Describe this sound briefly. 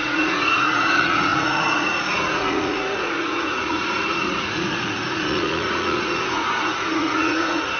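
Commercial upright vacuum cleaner running steadily while being pushed over soiled carpet to pull out dry soil, a steady motor hum with a high whine over the rush of air.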